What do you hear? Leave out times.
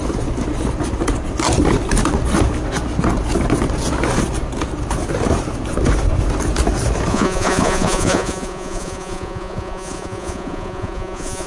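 Cardboard box and plastic wrapping being opened and unpacked by hand.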